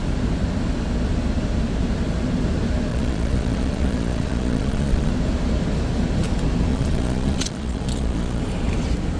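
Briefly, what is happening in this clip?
Semi-truck diesel engine running with a steady low rumble, heard from inside the cab.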